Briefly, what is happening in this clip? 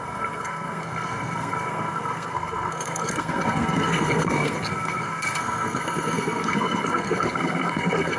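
Underwater rushing and bubbling from scuba divers' exhaled air, swelling and fading in slow breaths.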